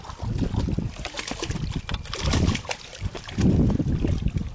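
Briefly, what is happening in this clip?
Hooked largemouth bass thrashing and splashing at the water's surface as it is brought in, with wind buffeting the microphone in irregular surges.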